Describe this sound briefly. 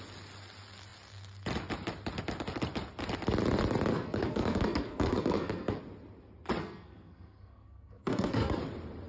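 Fireworks going off close by in rapid volleys of sharp bangs and crackles. A few short lulls break the volleys.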